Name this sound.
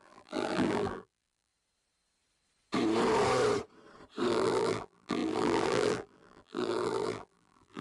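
bear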